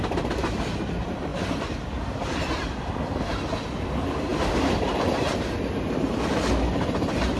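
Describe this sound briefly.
A freight train of covered hopper cars and tank cars rolling past, a steady rumble of cars and wheels with repeated clicks as the wheels cross rail joints.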